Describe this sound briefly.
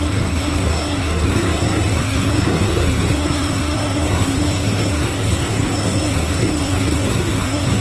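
A cement tank-wagon freight train rolling slowly past, heard under a loud, steady background drone with several steady hums.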